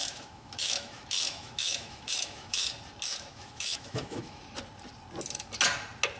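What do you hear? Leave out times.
Ratchet wrench running in the new caliper lock bolts on a BMW F10 rear brake caliper.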